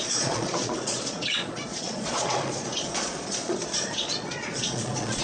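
Small cage birds chirping faintly in scattered short high calls, with brief rustles and clicks among them.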